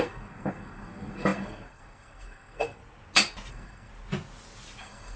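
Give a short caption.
Scattered light knocks and clicks of small objects being picked up and set down on a desk, about eight in all.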